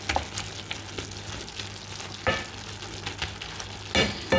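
A utensil stirring taro stolons and shrimp in a metal pan, scraping and knocking against the pan, over a faint sizzle of the dish cooking on low heat. The knocks are sharpest about two and a half seconds in and in a cluster near the end.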